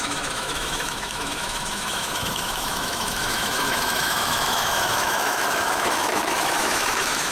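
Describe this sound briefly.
A live-steam 16mm-scale garden railway train running, with a fast rhythmic clatter.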